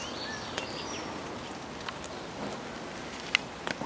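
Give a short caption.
Light rain falling on garden foliage, a steady soft hiss.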